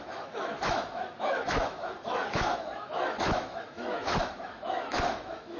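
A large crowd of shirtless Shia mourners doing matam, striking their chests with open hands in unison, with a loud slap a little more often than once a second. Between the strikes the crowd is shouting.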